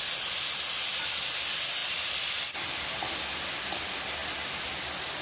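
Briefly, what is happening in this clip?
Mushrooms sizzling as they stir-fry in a metal wok, a steady hiss with a few knocks and scrapes of the spatula against the pan.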